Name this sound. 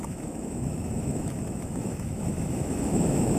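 mountain bike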